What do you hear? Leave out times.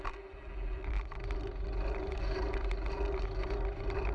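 Wind rumbling on the microphone of a GoPro riding along on a bicycle.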